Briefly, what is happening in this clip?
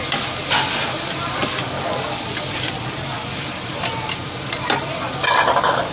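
Wide flat noodles sizzling on a steel teppanyaki griddle while two metal spatulas scrape and clack against the plate, lifting and tossing them.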